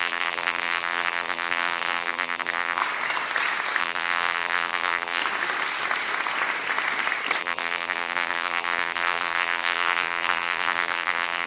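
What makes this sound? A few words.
applause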